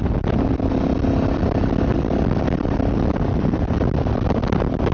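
Sinnis Terrain 125's single-cylinder engine running through a full stainless Torro exhaust while riding, under a steady low rumble of wind and road noise on the microphone.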